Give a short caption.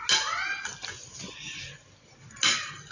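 Metal spoon clinking against a ceramic plate while scooping food.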